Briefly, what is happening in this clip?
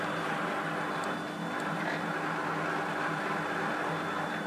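Large German-built heavy lathe running under power.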